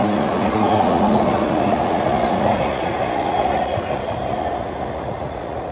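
JR 185 series express electric train passing through a station without stopping: steady wheel-on-rail running noise, with a low hum that stops about two and a half seconds in. The noise then fades as the train moves away.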